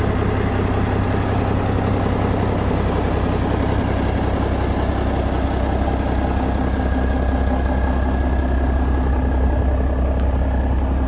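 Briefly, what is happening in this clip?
1988 International F-9300 semi tractor's diesel engine idling steadily.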